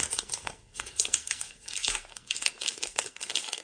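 Small plastic zip-lock packets crinkling and rustling in irregular bursts as gloved hands handle and open them.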